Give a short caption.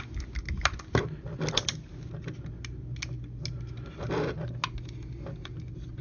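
Plastic parts of a Transformers Megatron action figure clicking and snapping as they are moved and rotated by hand.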